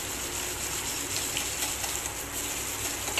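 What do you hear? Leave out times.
Wire whisk beating a thin milk-and-egg batter in a glass bowl, a steady wet swishing.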